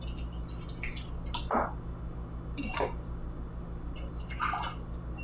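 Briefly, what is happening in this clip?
Hot balsamic vinegar syrup poured from a saucepan through a small mesh strainer and canning funnel into jars, in a few short, faint trickles and drips.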